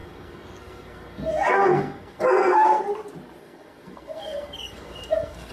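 A dog vocalizing twice in quick succession, each call about half a second long, then a few faint, short high-pitched whines.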